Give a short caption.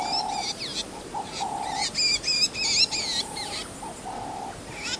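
Birds calling.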